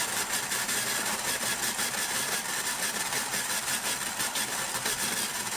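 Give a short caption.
Nostalgia Retro Snow Cone Maker running: its electric motor turns the blade that shaves ice cubes, a steady grinding noise with a fast, even rattle.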